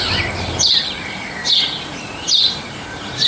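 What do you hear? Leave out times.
Small garden songbirds chirping and twittering.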